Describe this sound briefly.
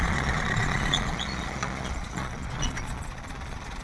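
Heavy diesel engines of an excavator and tractors running steadily.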